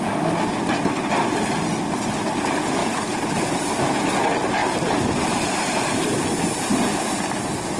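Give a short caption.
Heavy demolition of a concrete water tower: a hydraulic breaker on a Komatsu PC220LC excavator hammering the wall while material handlers tear at it, concrete cracking and falling, over diesel engines running. Loud and continuous.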